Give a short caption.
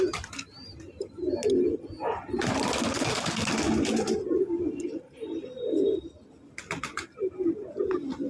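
Domestic pigeons cooing in repeated low coos.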